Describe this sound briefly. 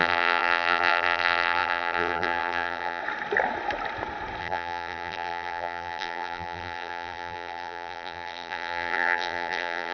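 Underwater sound picked up by a camera held below the surface.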